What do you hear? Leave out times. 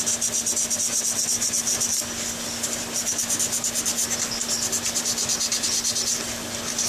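Sandpaper rubbed rapidly back and forth by hand over a metal Dukoff saxophone mouthpiece.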